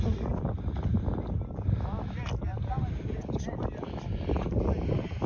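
Wind rumbling on the microphone, with faint voices talking in the background.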